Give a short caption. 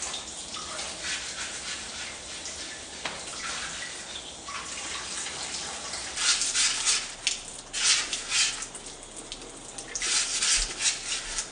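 Running tap water splashing in a kitchen sink as fresh eggs are scrubbed clean with a sponge over a basin, with louder bursts of splashing and scrubbing now and then.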